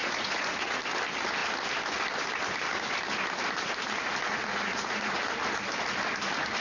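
An audience applauding, a dense, steady patter of many hands clapping that lasts throughout.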